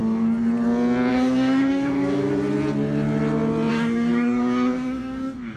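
Motorbikes riding past on the road, noisy, their engine note rising steadily and then dropping suddenly about five and a half seconds in.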